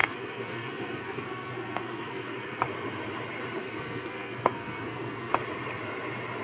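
Electric whisk running steadily in a pot of soft boiled potatoes and egg, with a few sharp, irregular clicks as the wire loops knock against the pot.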